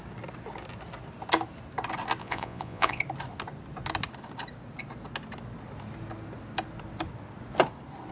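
Scattered metal clicks and light knocks of a 6 mm Allen key working in a scooter mirror's mounting bolt, irregular and spaced a second or so apart.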